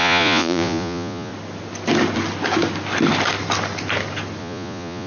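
Paperback book pages being handled and turned: a sudden papery rush at the start that fades over about a second, then a few soft crinkles and clicks of paper a couple of seconds later.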